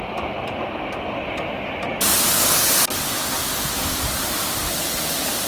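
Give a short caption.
Sajikot Waterfall pouring into its plunge pool.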